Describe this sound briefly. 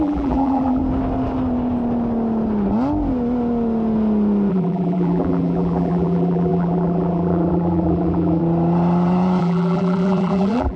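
Engine of a track-day vehicle heard onboard, working up and down through the revs as it laps the circuit.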